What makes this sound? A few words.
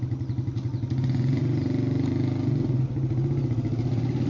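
engine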